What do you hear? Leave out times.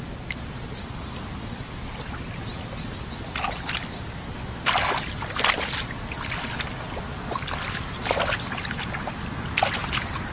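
Bare feet wading and stamping through shallow muddy water.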